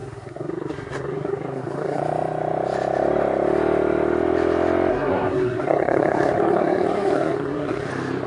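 Honda CRF110 trail bike's small single-cylinder four-stroke engine running under way as it is ridden, the revs rising about one and a half seconds in. The engine note drops briefly about halfway through and eases off near the end before picking up again.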